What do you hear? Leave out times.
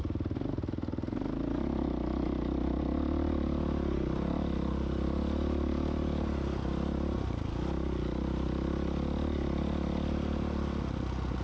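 Off-road trail motorcycle's engine running hard while riding a rough dirt track, its pitch dropping and rising several times with throttle and gear changes.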